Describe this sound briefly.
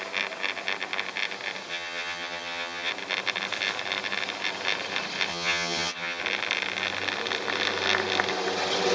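Four-seater chairlift riding over a tower's roller assembly.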